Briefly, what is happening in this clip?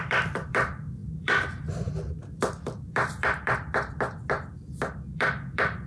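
White oil pastel tapped over and over onto black paper on a wooden table, dotting stars.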